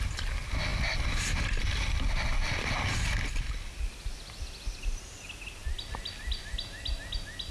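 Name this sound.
rowing oars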